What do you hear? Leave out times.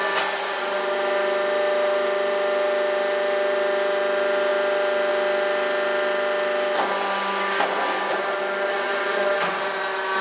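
QFT5-20 semi-automatic hydraulic concrete block machine running through its moulding cycle: a steady whining hum of several tones from its motors and hydraulics.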